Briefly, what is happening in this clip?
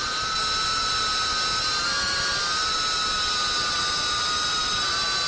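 FPV quadcopter's brushless motors and propellers whining loudly and steadily, heard from the camera mounted on the drone.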